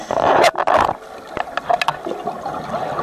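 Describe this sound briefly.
Scuba diver's own breathing through a regulator, recorded underwater.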